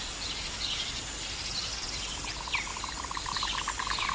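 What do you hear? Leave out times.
Jungle ambience of calling animals.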